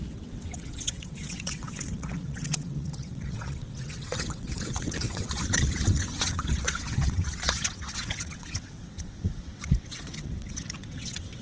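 Shallow seawater lapping and trickling, with many small crackles and splashes, busiest in the middle, over a low rumble of wind on the microphone.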